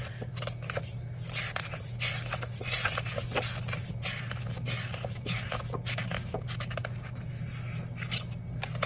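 Sticker book sheets being flipped and handled: irregular paper rustling and crinkling with small clicks and scrapes, over a steady low hum.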